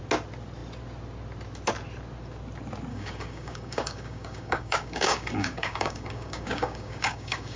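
Phone handling: an iPhone 11 being fitted into a plastic phone case, with scattered sharp clicks and taps. There are a few single clicks at first, then they come more quickly in the second half.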